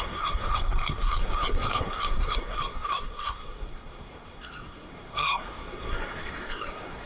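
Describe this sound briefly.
Gulls calling.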